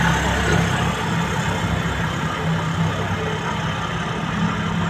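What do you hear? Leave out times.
Street traffic: a motor vehicle engine running steadily.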